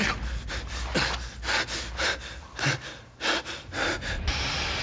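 A wounded man's ragged, gasping breaths, a quick run of short inhales and exhales, as he crawls. About four and a half seconds in, a steady hiss of steam escaping from a pipe valve starts abruptly.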